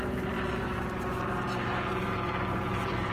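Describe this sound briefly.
A steady, even motor drone with a low hum, like an engine running.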